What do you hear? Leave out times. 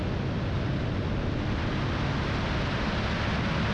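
Vehicle travelling at highway speed: loud, steady wind and road noise over a low engine hum.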